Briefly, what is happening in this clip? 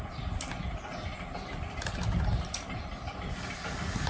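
Small magnetic screwdriver backing out the bottom-cover screws of an ASUS VivoBook laptop: a handful of sharp, scattered clicks of metal on screw and plastic case, over low handling rumble.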